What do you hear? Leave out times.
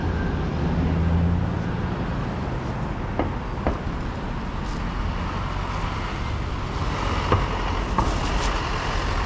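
Street traffic.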